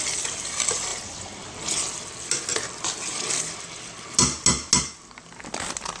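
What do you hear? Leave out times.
A metal spoon stirring and scraping meat simmering in a stainless steel sauté pan, over a soft sizzle, with frequent clinks of the spoon against the pan.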